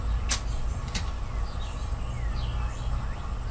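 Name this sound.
match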